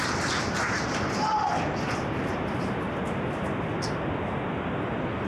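Low, steady background hiss, with a brief faint voice-like sound about one and a half seconds in.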